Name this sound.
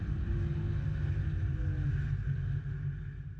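race car engine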